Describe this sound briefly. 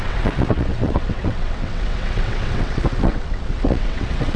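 A vehicle driving along wet beach sand, its engine running steadily, with wind buffeting the microphone at the open side window and surf faintly behind.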